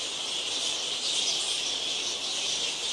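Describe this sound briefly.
Continuous high-pitched din of a large roosting colony of straw-coloured fruit bats (Eidolon helvum), many squeaking calls merging into one steady chatter.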